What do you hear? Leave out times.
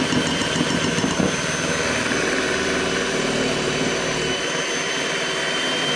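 Electric kitchen appliance motor, such as a mixer, running steadily with a high whine over a hiss.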